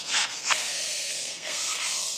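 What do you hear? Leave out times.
Cloth wiping and rubbing over the saw's table top with acetone, in repeated quick strokes, faint.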